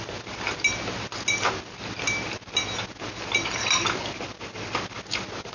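A metal fork clinking faintly against a ceramic bowl several times, each tap with a short ringing tone, while noodles are scooped up and eaten.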